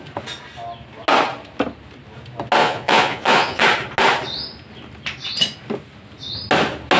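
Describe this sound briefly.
Hammer striking the aluminium edge trim on a wooden hardcase, driving it onto the frame.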